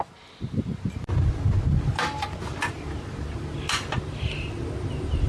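The last chop of a knife on a wooden cutting board, then a steady low rumble with three sharp clicks and knocks from cookware being handled at a gas stove.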